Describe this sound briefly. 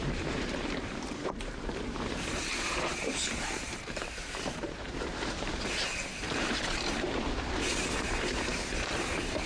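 Propain Spindrift mountain bike ridden fast down a rough dirt trail, heard from a camera on the bike and rider. The tyres run over dirt and roots with a steady rumble, and the bike rattles and knocks sharply and often over bumps and impacts.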